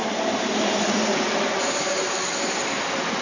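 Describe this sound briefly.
London Overground Class 317 electric multiple unit running into the platform close by: a steady rumble and hiss of wheels on rail, with a few faint drawn-out tones from the running gear.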